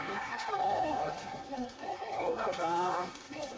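Young children's high-pitched voices calling out, with long, drawn-out notes that slide up and down.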